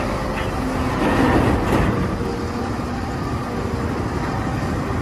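Toy rocket-launcher truck running: a loud, steady noisy rumble with faint tones through it, swelling slightly between one and two seconds in.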